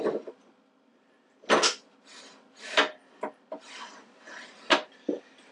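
Steel parts of a drill press head being fitted together: the splined pulley sleeve and its ball bearing pushed down into the cast-iron head, giving a handful of sharp metallic clicks and knocks with rubbing scrapes between them as the spline is worked onto its teeth.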